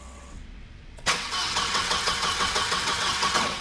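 Starter motor cranking a Volvo B230FT 2.3-litre turbo four-cylinder, with a fast rhythmic chug of about five pulses a second for some two and a half seconds before it cuts off. This is a trial start of the engine on a newly fitted Megasquirt ECU. Before the cranking there is a faint steady hum with a high whine.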